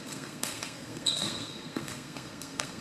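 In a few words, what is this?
volleyball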